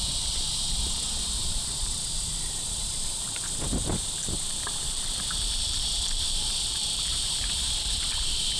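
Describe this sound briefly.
Insects trilling in a steady high-pitched chorus.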